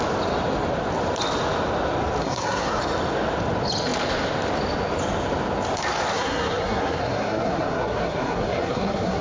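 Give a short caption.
Squash rally.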